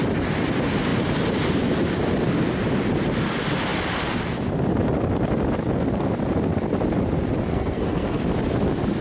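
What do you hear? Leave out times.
Wind buffeting the microphone over the steady wash of surf breaking on the shore.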